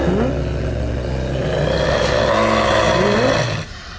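Angry caracal growling in a steady low rumble while being petted, twice rising into a short yowl; the growl stops shortly before the end. It is the sign of a cat annoyed and threatening to bite.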